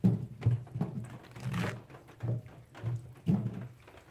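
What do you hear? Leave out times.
Cleaver chopping taro stalks on a thick wooden chopping board: a run of knocks in uneven bursts, with short pauses between bunches.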